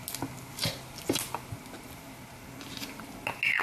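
Sticky glitter slime being handled and pressed into a small glass bottle: a few soft clicks about half a second apart, then a louder cluster of sticky clicks and a short squeak near the end.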